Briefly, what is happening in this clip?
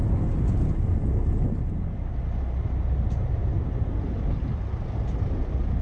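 Steady low rumble of a boat's engine running, with wind buffeting the microphone.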